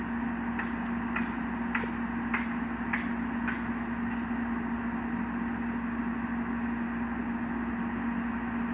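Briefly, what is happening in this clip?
Sumitomo SH130 excavator's diesel engine running with a steady hum while the machine works.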